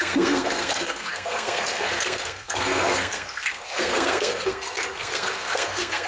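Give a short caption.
Wellington boots wading through deep water, sloshing and splashing with each stride.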